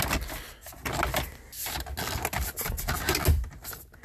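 Plastic dash trim of a Ford Focus being pressed and pushed by hand around a newly fitted touchscreen radio, giving scattered clicks, knocks and creaks as the panel is worked into place.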